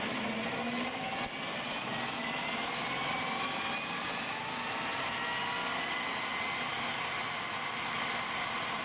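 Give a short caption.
Colchester metal lathe running up to 1200 RPM.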